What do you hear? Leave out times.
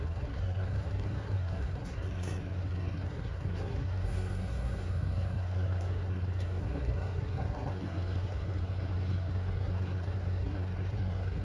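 Mercedes-Benz Arocs 2830 rubbish truck's diesel engine running steadily at low revs as the truck manoeuvres slowly.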